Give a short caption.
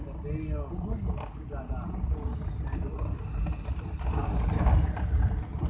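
Ride inside a moving vehicle on a wet road: a steady low engine-and-road rumble with tyre hiss and scattered clicks and rattles, with indistinct voices now and then.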